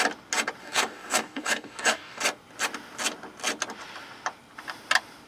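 Socket ratchet working a bolt in a rivet-nut insert just collapsed into the tailgate sheet metal, a short rasping click on each back-and-forth stroke, about three strokes a second. It stops about three and a half seconds in, with two last strokes near the end.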